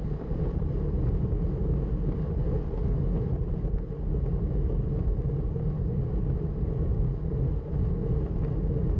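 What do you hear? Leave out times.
Steady low rumble of wind buffeting the microphone and road noise from a road bike ridden fast in a team time trial, with a few faint clicks early on.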